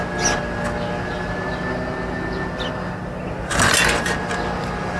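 Gray squirrel feeding on a plastic feeder tray of corn and seed: a few sharp clicks near the start, then a louder scrabbling rustle about three and a half seconds in as it shifts its feet on the tray and kernels rattle.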